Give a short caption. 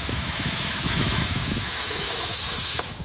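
Handheld plasma cutter (UniMig Razorcut 45) cutting high-tensile steel plate: a loud, steady hiss of the air and arc.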